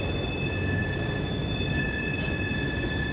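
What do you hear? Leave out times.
Freight cars of a manifest train rolling past on a curve: a steady rumble of wheels on rail with high-pitched flange squeal from wheels grinding against the rail. Several squealing tones are held at once.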